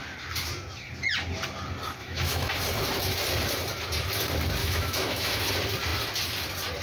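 Aviary birds calling, mainly young Indian ringneck parakeets: a quick rising-and-falling squawk about a second in, with scattered short calls and clicks over a low cooing.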